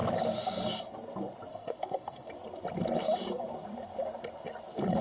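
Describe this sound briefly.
Scuba breathing heard underwater.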